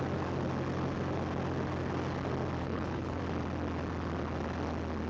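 Car driving at speed, heard inside the cabin: a steady drone of engine and road noise.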